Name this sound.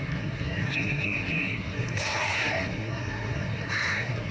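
electric motor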